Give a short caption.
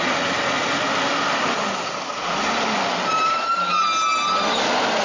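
Diesel automated side-loader garbage trucks running, engines revving up and down.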